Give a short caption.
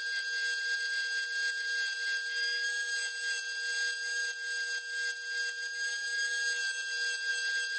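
Dremel rotary tool running with a steady whine as its bit drills and grinds out the plastic of a model kit's hull, a rough, uneven grinding over the tone.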